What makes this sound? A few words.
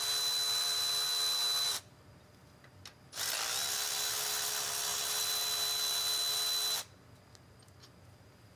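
power drill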